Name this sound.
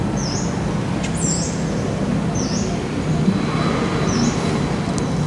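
bird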